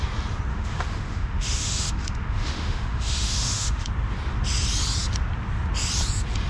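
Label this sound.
spray can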